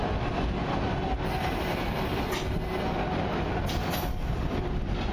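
Long freight train of autorack cars rolling slowly past on the rails: a steady rumble and rattle of wheels, with a few sharp clanks about two and a half and four and a half seconds in.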